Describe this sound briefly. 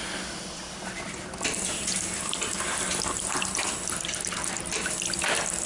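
Water tap running into a sink with splashing as hands are washed under it.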